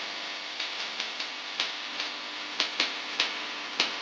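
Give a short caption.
A steady hiss with a run of about fourteen sharp, irregularly spaced clicks.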